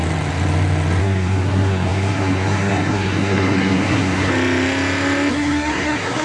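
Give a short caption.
Hot rod pulling tractor's V8 engine working under load against the weight-transfer sled.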